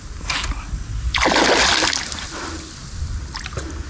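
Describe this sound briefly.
A small peacock bass splashing at the water's surface as it is reeled in.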